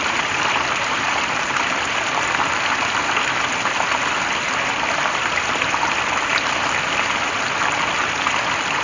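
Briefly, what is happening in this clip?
Small stream running steadily, water spilling over a low rock-and-log cascade into a pool.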